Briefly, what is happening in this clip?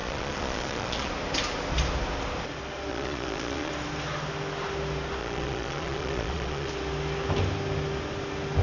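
Kubota skid steer loader's diesel engine running steadily as it works in the barn.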